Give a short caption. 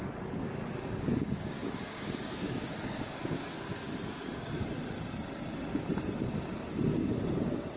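Jet engines of a twin-engine airliner at takeoff thrust, a steady rumbling roar as the plane lifts off and climbs away.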